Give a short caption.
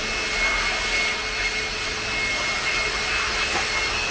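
Handheld electric air blower running steadily, a high whine over rushing air, blowing water off a freshly washed car's paintwork; it comes on abruptly.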